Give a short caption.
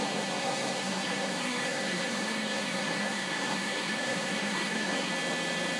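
Steady machine hum and hiss from a powered-up Hwacheon Hi-Tech 700 CNC lathe, with several steady high whining tones held throughout.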